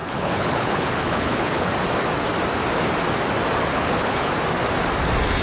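Heavy waterfall rushing: a steady hiss of falling water that fades in at the start and swells with a deeper rumble near the end.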